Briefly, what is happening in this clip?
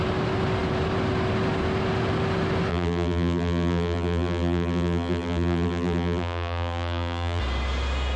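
Terra-Gator 1903 fertilizer spreader running across a field: a steady engine drone with a held tone, heavily mixed with wind rush on the microphone.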